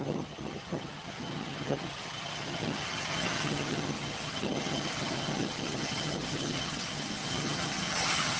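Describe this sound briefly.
Embraer E175's twin GE CF34 turbofans spooling up for a takeoff run.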